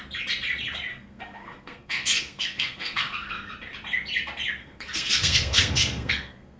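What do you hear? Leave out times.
Pet budgerigars chattering in a steady stream of short warbling chirps.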